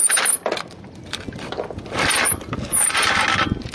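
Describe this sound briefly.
Rusty anchor chain rattling link by link over a manual anchor windlass, with the windlass ratchet clicking as the lever is worked. It comes in four bursts.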